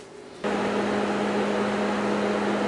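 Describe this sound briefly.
Panasonic inverter microwave oven running on high.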